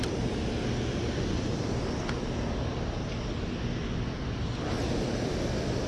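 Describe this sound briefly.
Steady rushing roar of water pouring through a dam's open spillway gates, with a low steady hum underneath.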